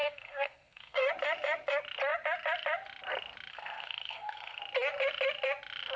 Frogs chirping, Small ecological pool, Different kinds of frog sounds
Zoom H2n MS+XY
Puli Township, Nantou County, Taiwan, June 2015